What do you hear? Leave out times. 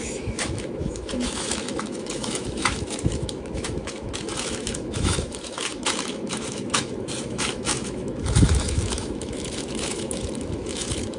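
Small packets of jewelry findings crinkling and rustling as they are handled and sorted, with many light clicks and taps, over a steady low background hum.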